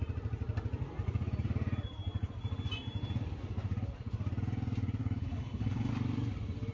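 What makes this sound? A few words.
vehicle engine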